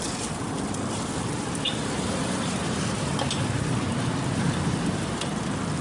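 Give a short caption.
Batter sizzling in a hot cast-iron waffle iron over a charcoal stove, a steady crackling hiss over a low hum.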